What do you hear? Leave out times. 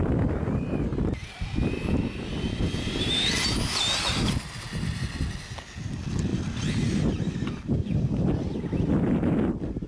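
Radio-controlled cars running on asphalt, their motors whining and gliding up and down in pitch as they speed up, slow and pass.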